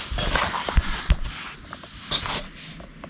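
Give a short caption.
Wind buffeting the microphone.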